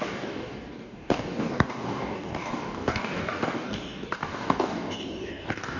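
Pickleball rally: paddles striking a hard plastic ball, a series of sharp pops a second or so apart, ringing in a large hall.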